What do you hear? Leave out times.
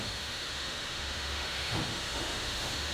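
Steam locomotive hissing steadily, with a thin high whine in the hiss, over the low, uneven rumble of a backhoe loader's diesel engine.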